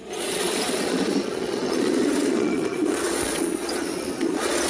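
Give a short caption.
Heng Long 1/16 scale M41 Walker Bulldog RC tank's small electric drive motors and gearboxes whining as it crawls over rocks, with tracks knocking on stone.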